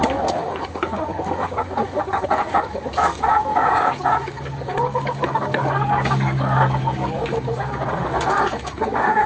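Domestic hens clucking repeatedly, a flock of short calls one after another.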